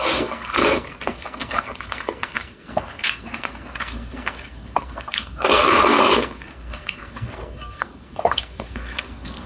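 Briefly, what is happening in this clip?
A person slurping noodles from a bowl of noodle soup, with several slurps.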